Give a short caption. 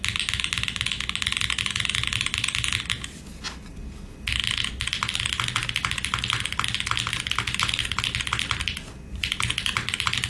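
Fast, continuous typing on a Navi60 60% mechanical keyboard with Tangerine linear switches in an O-ring-mounted aluminum plate and GMK keycaps, broken by a few short pauses. The keystrokes sound muted, which is put down to the switches being a little over-lubed.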